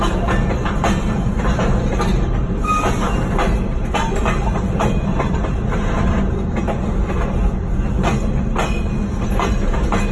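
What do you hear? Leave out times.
Freight cars, covered hoppers and boxcars, being shoved across a grade crossing: steel wheels clacking irregularly over the rail joints over a steady low rumble.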